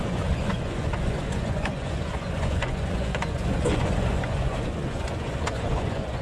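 Isuzu Elf microbus driving, heard from inside the cabin: a steady low engine and road drone with scattered short rattles and knocks from the body.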